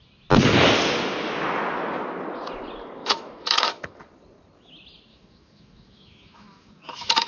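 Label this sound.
rifle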